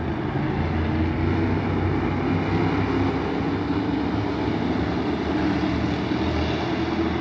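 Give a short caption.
A pack of stock cars racing on a dirt oval, many engines running together at once.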